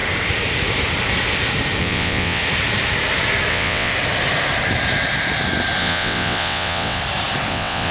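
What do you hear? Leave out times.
Airbus A380 jet engines running as the airliner rolls along the runway: a steady, even engine noise with a faint high whine over it.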